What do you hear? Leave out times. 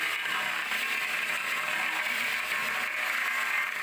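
Angle grinder running continuously at full speed, its spinning disc pressed hard against the edge of a large ceramic tile to vibrate it in a tile-adhesive strength test: a steady, unbroken grinding whine.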